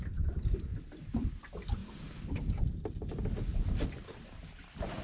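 Irregular knocks, thumps and clatter of a person moving about an aluminium fishing boat and handling gear on its deck.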